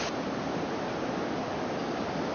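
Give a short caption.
The Río Saja in flood, fast brown water rushing past in a steady, even noise.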